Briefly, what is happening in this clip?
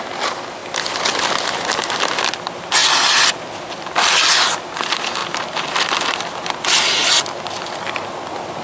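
Sharp knife slicing through a sheet of thin printed paper, a test of the edge.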